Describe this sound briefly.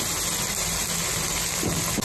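Chopped bell peppers, onion and tomato sizzling steadily as they fry in a pot, with scattered light knocks of a wooden spoon against the pot as the vegetables are stirred.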